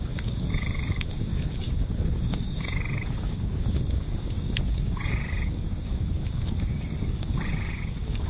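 Campfire crackling over a low steady rush, with cicadas buzzing high in about three pulses a second. An animal gives a short call five times, about every two seconds.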